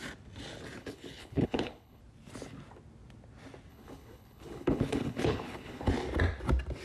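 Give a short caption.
A cardboard box being opened and unpacked by hand: packaging rustling and crinkling, with sharp knocks and clicks as it is handled.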